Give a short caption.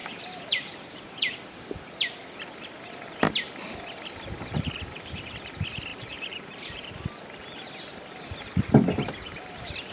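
Dry-scrub ambience.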